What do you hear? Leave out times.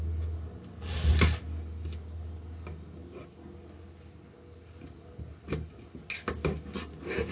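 12-volt IZOM cordless drill driver running in two short high-pitched whirs.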